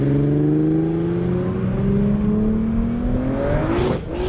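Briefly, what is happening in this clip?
A turbocharged BMW M3 E46 and a Mercedes-AMG GT R Pro launching together at full throttle.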